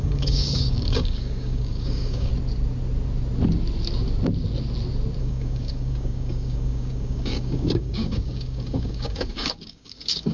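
Car interior: a steady low engine and road drone with scattered light clicks and rattles. It cuts off abruptly about nine and a half seconds in.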